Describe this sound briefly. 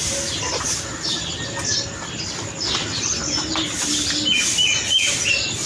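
A calf suckling at a cow's udder, with irregular wet smacks and clicks.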